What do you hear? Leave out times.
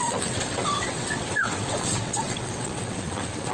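Month-old toy terrier puppies whimpering faintly in short, high squeaks.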